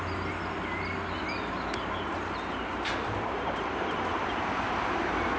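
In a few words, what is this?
train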